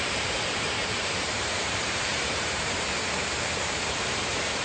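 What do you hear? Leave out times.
Teneriffe Falls, a tall waterfall cascading down a rock face, rushing with a steady, even noise of falling water.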